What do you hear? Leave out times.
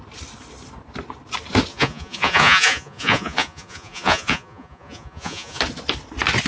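Plastic-film stand-up zipper pouches being handled and opened by hand. Irregular bursts of crinkling and sharp crackling clicks come and go, with brief pauses between.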